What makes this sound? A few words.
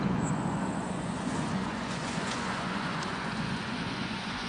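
wind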